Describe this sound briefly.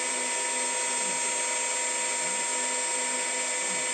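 Spindle of a DIY CNC lathe running steadily at speed in a cold run, with no cut being made: a steady motor whine made of several tones.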